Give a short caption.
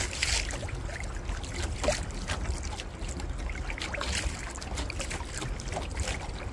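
Small waves lapping and splashing irregularly against a kayak's hull, over a steady rumble of wind on the microphone.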